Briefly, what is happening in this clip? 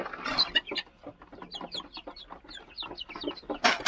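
Young Golden Laced Polish chickens, about 45 days old, calling continuously: a busy stream of short chirps and clucks, with several louder bursts of calls.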